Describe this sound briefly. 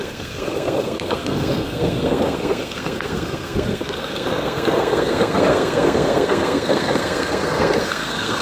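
Mountain bike being ridden over a grass and dirt trail: steady wind rush on the camera microphone and tyre rumble.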